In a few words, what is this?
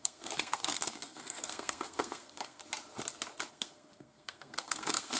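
plastic bag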